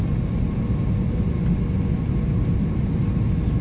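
Steady cabin noise of an Airbus A320neo on approach: a dense low rumble of airflow and engines heard from inside the cabin, with two faint steady hums above it.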